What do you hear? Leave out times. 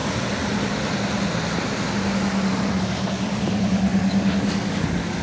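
Cars passing on a rain-wet street, tyres hissing on the wet pavement.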